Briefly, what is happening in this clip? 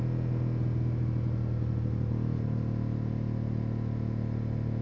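BMW F850 GS Adventure's parallel-twin engine heard from the rider's seat, with wind noise.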